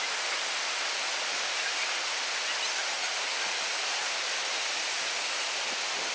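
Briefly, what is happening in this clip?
Whitewater of a river rapid rushing steadily, a constant hiss of water over rocks.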